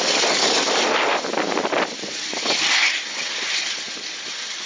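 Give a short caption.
An Amtrak passenger train running past: a steady rush and rattle of wheels on rail.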